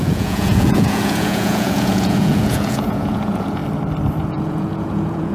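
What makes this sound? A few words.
pickup engine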